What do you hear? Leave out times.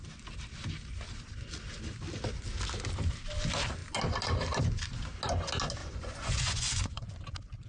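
Handling noise from a wooden treadle-hammer pedal and its hardware: irregular clicks, knocks and scraping as gloved hands work the eye bolt, cable and wing nuts.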